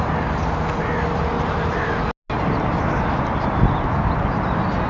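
Steady outdoor background noise with a few faint distant calls in the first two seconds; the sound cuts out completely for a moment about two and a half seconds in, at an edit, then the same noise resumes with a single soft knock near the end.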